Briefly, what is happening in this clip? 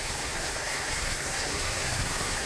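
Floodwater rushing and splashing around a Peugeot 106 as it wades slowly through deep water, heard from inside the car, with a low steady engine rumble underneath.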